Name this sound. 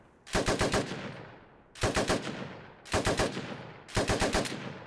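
machine gun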